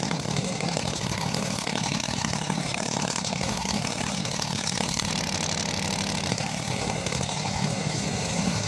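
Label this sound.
dragster engine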